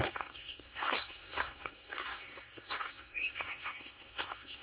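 A steady high buzz of insects, with a bird repeating a short, down-slurred call about every second and a half, and footsteps crunching on dry ground.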